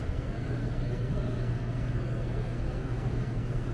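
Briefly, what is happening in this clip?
Steady low hum of a supermarket's background noise, with a few short clicks and knocks as packages on the shelf are handled.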